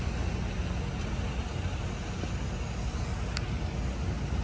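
Steady low rumble of vehicle noise, with three faint sharp clicks.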